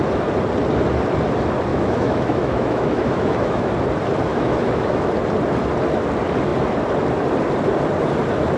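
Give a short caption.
Shallow, rocky river running steadily over stones and riffles: an even rush of water.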